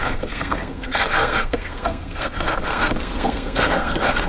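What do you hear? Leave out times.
A wide Korean timber-framing chisel pushed by hand, paring thin shavings off the face of a timber beam.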